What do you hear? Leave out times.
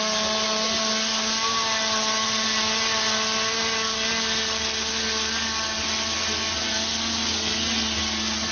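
A small electric motor running with a steady whine.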